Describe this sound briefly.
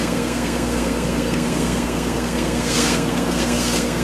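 A low steady hum under quiet room tone.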